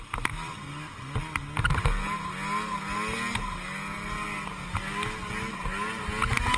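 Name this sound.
snowmobile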